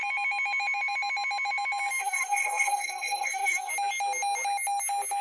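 NOAA weather radios going off together for a Severe Thunderstorm Warning: loud, rapid alert beeping, with a steady tone near 1 kHz, the weather radio warning alarm tone, that stops about halfway through. A second beep pattern joins a little before halfway, and the broadcast voice begins under the beeping in the second half.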